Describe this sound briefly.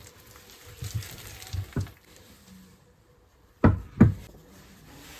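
Irregular knocks and thuds of kitchen handling.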